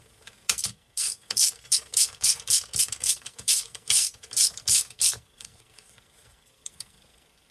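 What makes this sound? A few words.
socket ratchet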